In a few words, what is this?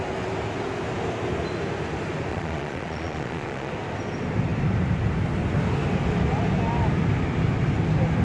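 road traffic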